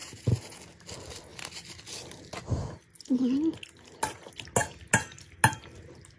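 Seasoning granules pouring from a sachet onto raw beef in a stainless steel bowl with a soft hiss. Then a metal spoon stirs the wet, marinating beef cubes and clinks sharply against the bowl several times in the last few seconds.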